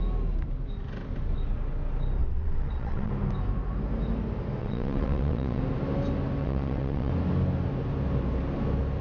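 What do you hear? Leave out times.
Volvo B7TL double-decker bus running on the move, heard from the upper deck.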